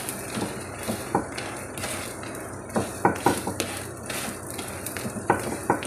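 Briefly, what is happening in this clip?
Egg-coated paratha frying in oil on a flat tawa with a faint, steady sizzle, while a flat spatula presses and taps on it, giving a dozen or so short clicks and scrapes.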